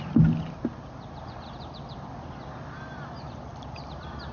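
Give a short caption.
Wood-canvas canoe being paddled quietly on calm water.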